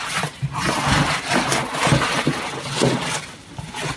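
Cardboard shipping box being opened by hand: flaps and packing material rustle and scrape, with a few light knocks, and one louder scrape about three seconds in.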